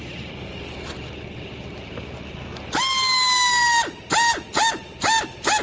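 Pneumatic strapping tool's air motor whining. About three seconds in, it runs for about a second, tensioning the strap, then gives four short blips as the trigger is pulsed. Each blip rises and falls in pitch.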